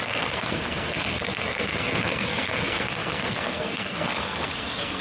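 Outdoor ambience: a steady hiss with many faint scattered crackles and ticks.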